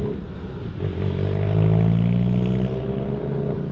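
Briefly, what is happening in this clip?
Exhaust of a VW MK7 GTI's turbocharged 2.0-litre four-cylinder through a Corsa cat-back system, pulling away from a stop at normal throttle.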